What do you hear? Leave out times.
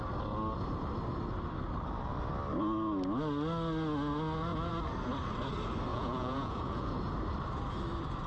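Honda CR125 two-stroke motocross engine ridden hard, its revs repeatedly climbing as it accelerates through the gears and falling away as the throttle is shut.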